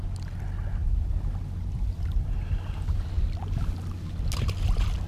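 Wind rumbling on the camera microphone at the river's edge, with a short sharp sound about four and a half seconds in.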